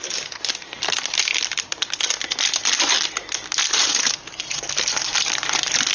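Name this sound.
plastic wrapper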